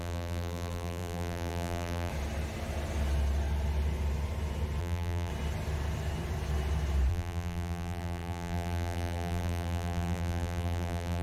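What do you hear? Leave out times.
Scania R truck's diesel engine idling, heard from inside the cab as a steady low hum.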